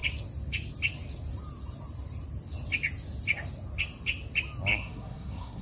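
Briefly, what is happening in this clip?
Insects keep up a steady, high-pitched drone in riverside vegetation.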